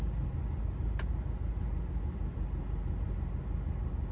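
Steady low rumble of a car's engine and road noise heard inside the cabin while driving, with a single short click about a second in.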